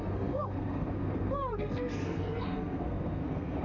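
A steady low engine drone under a constant rushing noise, with two brief vocal exclamations from a person about half a second and one and a half seconds in.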